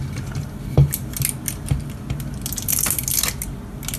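Packaging being peeled and torn off a metal can, crinkling and crackling, with a light knock about a second in and a louder burst of crackling near the end.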